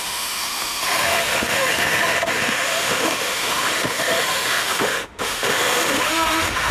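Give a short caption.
Small cordless chainsaw cutting through a birch log.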